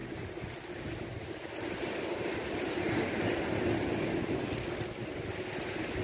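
Wind buffeting the microphone over sea waves washing against the rocks of a breakwater, the wash swelling about two and a half seconds in. A faint steady hum runs underneath.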